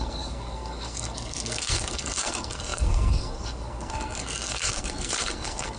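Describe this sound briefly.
Foil trading-card pack wrappers being torn open and crumpled, with cards handled: faint, with a handful of sharp crinkles and rips spread irregularly through it.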